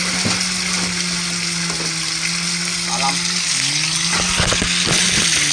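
Water hissing and splashing as it drains from a fish-transport truck's tanks, over a steady motor hum. The hum dips in pitch and climbs back about two-thirds of the way through, and a few sharp slaps come just after.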